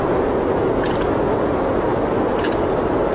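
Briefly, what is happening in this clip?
Campfire burning with a few sharp crackles and pops, over a steady low rush. Thin, high, short chirps of a small bird repeat throughout.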